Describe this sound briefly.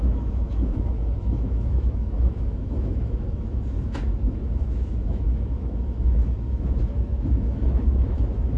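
PESA EN97 electric multiple unit running along the track, heard from inside the passenger car as a steady low rumble.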